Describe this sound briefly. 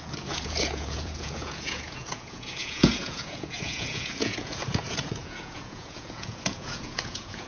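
A crowd of golden hamsters scrabbling and jostling on newspaper as they eat, with paper rustling and crinkling and many small clicks and scratches.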